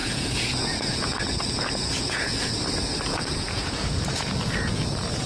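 Footsteps of a walker and a Labrador retriever on asphalt, a scatter of light clicks with one sharper click about a second in, over a steady high-pitched insect chorus.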